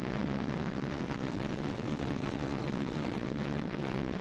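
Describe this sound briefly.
Steady wind rush over the microphone with the Honda CB1300SB's inline-four engine running underneath, the motorcycle riding along at an even speed.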